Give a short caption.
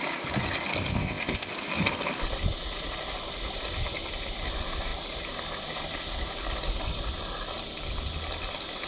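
Wind rumbling on the microphone outdoors by open water.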